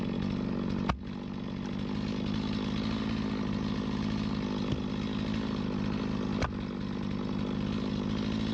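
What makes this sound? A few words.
chainsaw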